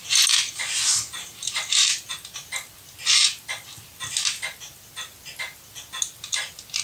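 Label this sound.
pocket watch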